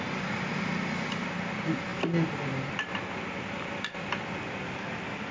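A few light metallic clicks and knocks as a TVS Star motorcycle's crankshaft and its bearing are pressed by hand into the crankcase, over a steady background hum.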